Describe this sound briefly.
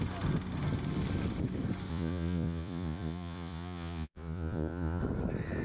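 Small piston engine of a homemade micro helicopter idling as its rotor turns.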